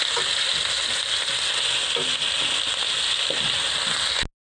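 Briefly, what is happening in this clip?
Crushed ginger frying in hot oil in a wok, a steady loud sizzle, stirred with a wooden spatula.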